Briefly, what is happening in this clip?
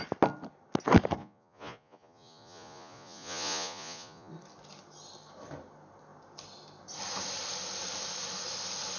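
Clicks, knocks and plastic rustling from raw prawns being handled in a plastic bag in a stainless steel sink.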